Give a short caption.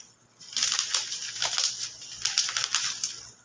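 Bubble-wrap packaging crinkling and rustling as it is pulled off a helmet box, coming in several bursts with short pauses.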